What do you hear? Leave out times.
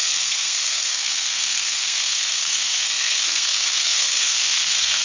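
Flour-coated basa fish fillets sizzling as they deep-fry in hot oil in a frying pan.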